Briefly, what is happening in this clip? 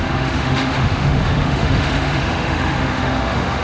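Diesel engine of heavy earthmoving machinery, a bulldozer or excavator, running steadily under work.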